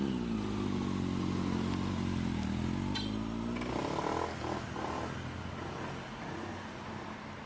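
A Honda CB1100 EX's air-cooled inline-four and a Honda PCX125 scooter pulling away. The engine note climbs, drops at a gear change and climbs again, then fades as they ride off. One of the bikes has an aftermarket White Knight muffler.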